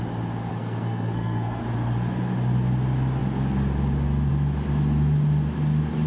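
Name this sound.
diesel train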